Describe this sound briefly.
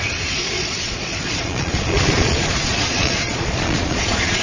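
Freight train of tank cars rolling past.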